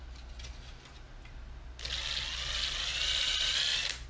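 Handheld drill spinning a polishing pad to buff plastic gauge-cluster parts. It whines up about halfway in, rising slowly in pitch, stops for a moment near the end, then starts again.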